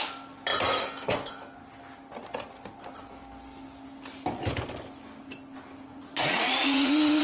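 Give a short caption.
A few knocks and clinks.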